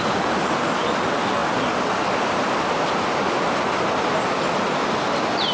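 Steady outdoor city ambience: an even wash of noise with no speech, and one short high falling chirp about five and a half seconds in.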